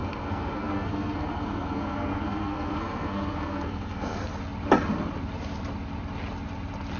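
Semi truck diesel engine idling steadily, with one sharp knock about four and a half seconds in.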